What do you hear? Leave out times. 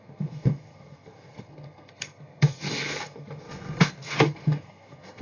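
Hands opening a cardboard Panini Immaculate Baseball trading-card box: irregular knocks of the box and lid against the table, with brief scraping and rubbing as the box is slid open and the inner box lifted out.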